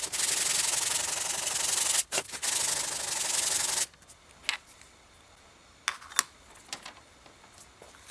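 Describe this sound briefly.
A wooden box being hand-sanded with an abrasive sanding sponge.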